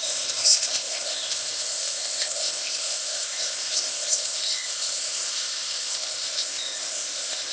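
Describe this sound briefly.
Electric hand mixer running steadily, its wire beaters whisking eggs and sugar in a bowl.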